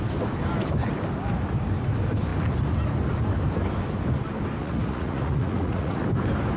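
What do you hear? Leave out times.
Wind buffeting the microphone over open sea.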